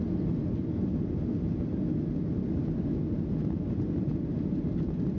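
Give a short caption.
Cabin noise of a Boeing 737-800 on the runway: the steady low rumble of its CFM56 jet engines.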